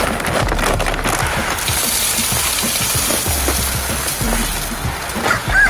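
Dry poultry feed with cracked corn poured from a paper feed sack into a plastic chicken feeder: a steady rushing hiss of falling grain. A few short pitched calls come in near the end.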